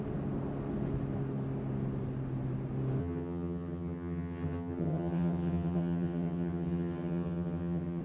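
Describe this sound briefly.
BMW Z4 sDrive30i's turbocharged four-cylinder engine driving along over steady road noise.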